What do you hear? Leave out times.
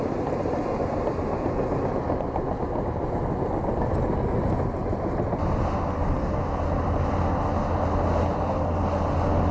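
Shantui crawler bulldozers running steadily under load as they push earth: a loud, unbroken rumble of diesel engines and rolling steel tracks.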